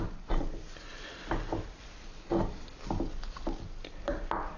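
Irregular light metallic clicks and knocks as a new piston is wiggled and pushed into the bore of a motorcycle front brake caliper clamped in a vise.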